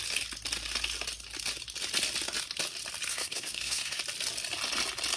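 Small clear plastic packet crinkling and rustling as it is handled and pulled open by hand.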